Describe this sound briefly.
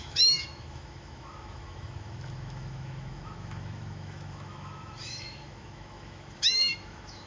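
Pet canaries calling.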